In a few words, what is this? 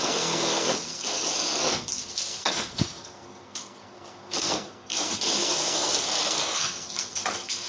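cordless drill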